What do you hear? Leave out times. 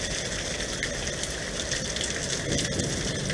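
Hailstorm.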